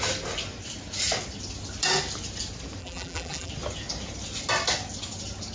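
Kitchen dishes and utensils clinking and clattering in a few scattered knocks, the loudest a sharp ringing clank about two seconds in and another about four and a half seconds in, over a steady low hum.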